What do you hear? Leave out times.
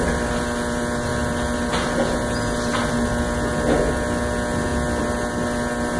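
Steady electrical hum made of several constant tones, with a few faint clicks and knocks.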